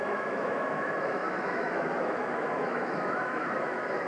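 Steady, indistinct chatter of many people in a large hall.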